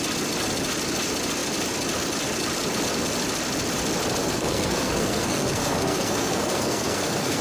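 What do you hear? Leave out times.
DL2 motor draisine travelling along the rails, its engine running steadily together with the noise of its wheels on the track.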